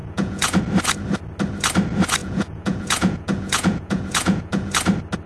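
A rapid, uneven run of sharp clacks, about three or four a second, stopping shortly before the end.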